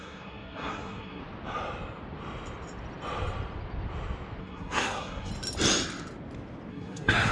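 A rock climber breathing hard from the effort of climbing, about one breath a second, with louder exhales about halfway through and a longer, heavier one near the end.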